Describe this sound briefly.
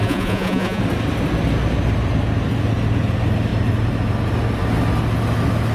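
Four-unit light-engine diesel locomotive consist (two EMD SD40-2s and two GE ES44C4s) passing at close range: a steady, loud diesel engine drone with wheel and rail noise.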